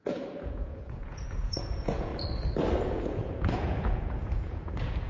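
Soft tennis rally in a gymnasium: sharp hits of the soft rubber ball off rackets and the floor, mixed with a few short, high squeaks of sneakers on the wooden court, all echoing in the large hall. It starts after a brief moment of silence.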